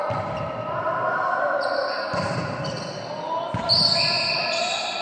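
Volleyballs being struck and bouncing on a gym floor, three thuds a second or two apart, echoing in a large hall over a constant wash of distant voices.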